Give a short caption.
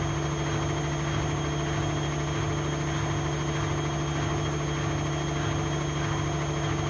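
Vestel CMI 9710 front-loading washing machine on its full 800 rpm spin, running at a steady speed: an even motor and drum hum with a faint regular pulse.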